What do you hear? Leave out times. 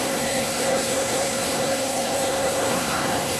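Five-axis CNC machining centre running.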